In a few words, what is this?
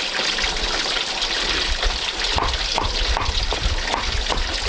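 water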